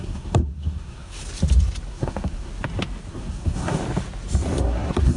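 Steering wheel being fitted onto its hub by gloved hands: scattered clicks and knocks of the parts meeting, with rustling handling noise.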